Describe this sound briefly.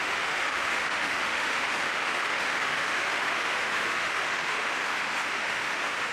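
Arena audience applauding.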